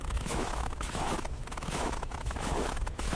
cold saturday afternoon, steps in the frozen snow, cable rubbing on the tripod leg
the motorway will pass through this point
the federal motorway 100 connects now the districts berlin mitte, charlottenburg-wilmersdorf, tempelhof-schöneberg and neukölln. the new section 16 shall link interchange neukölln with treptow and later with friedrichshain (section 17). the widening began in 2013 (originally planned for 2011) and will be finished in 2017.
january 2014